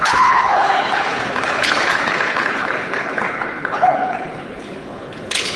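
Kendo fencers' kiai shouts with bamboo shinai clacking and striking: a sharp strike and shout about a third of a second in, a patter of light clacks and another strike around two seconds, a shorter shout near four seconds, and a crack near the end.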